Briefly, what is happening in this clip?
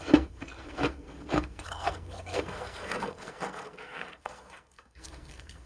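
Close-up crunching and chewing of powdery humidifier frost scooped from a mini freezer: a dense string of sharp crunches.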